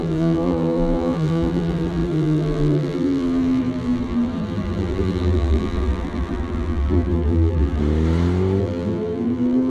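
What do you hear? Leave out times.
Kawasaki ZX-10R's inline-four engine running.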